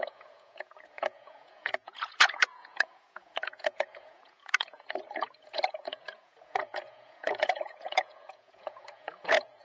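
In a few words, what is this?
swimming splashes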